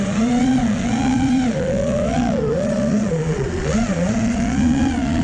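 FPV racing quadcopter's motors and propellers whining, the pitch rising and falling constantly with the throttle as it chases a motorcycle.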